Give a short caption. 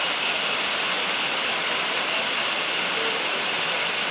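Syton AH-130 light helicopter running on the ground with its rotor turning: a steady rushing noise under a high whine that drifts slowly lower in pitch.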